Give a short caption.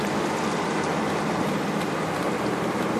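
Steady road and wind noise of a car driving along, with a faint low engine hum.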